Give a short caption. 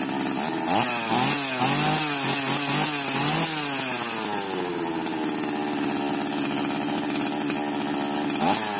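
Small 62 cc two-stroke chainsaw engine running now that its replaced ignition coil gives a spark.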